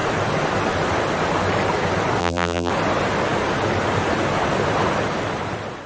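Steady rushing noise of a waterfall, fading out over the last second.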